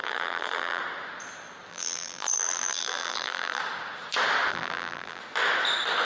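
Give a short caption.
Table tennis rallies: the celluloid-type plastic ball clicking back and forth off the table and the rubber-faced bats in quick runs of hits, with short pauses between points.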